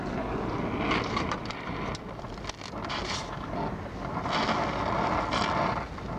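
Oxyacetylene torch flame hissing as it welds the car's sheet-steel running board, with scattered clicks and crackles in the first half and a steadier hiss near the middle.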